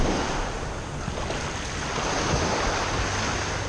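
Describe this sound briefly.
Surf washing on the shore, swelling and easing, with wind buffeting the microphone.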